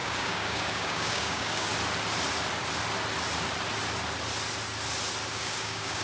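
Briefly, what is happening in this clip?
D&S IQ Express automatic car wash working over a car: a steady rush of spray with a low hum under it.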